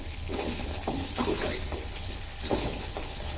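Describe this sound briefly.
Chicken pieces sizzling in oil in an aluminium wok.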